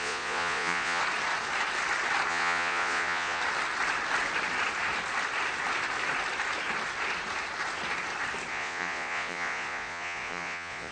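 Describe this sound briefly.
The final piano chord dies away.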